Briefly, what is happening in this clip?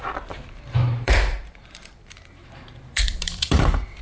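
Hand-held self-adjusting wire stripper snapping shut and springing open several times as it strips the insulation off the ends of thin wires, each stroke a sharp clack, with small knocks of handling on a workbench.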